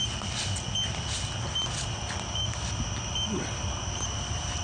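Soft footsteps and small clicks over a steady high-pitched whine that dips briefly about every 0.8 seconds.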